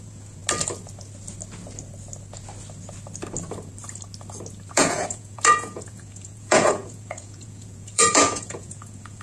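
A steel cup knocking against a steel pot of fish in water: about six sharp clinks with a short metallic ring, most of them in the second half.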